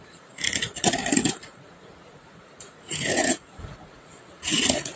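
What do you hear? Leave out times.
Dry slate pencils being scraped by hand.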